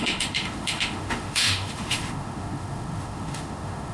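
Wood fire in an open fireplace crackling: a quick run of sharp, irregular crackles with one louder snap about one and a half seconds in, then only faint background hiss.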